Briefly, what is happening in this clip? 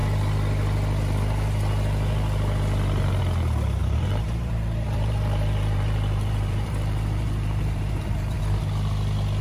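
Komatsu D20A bulldozer's diesel engine running steadily.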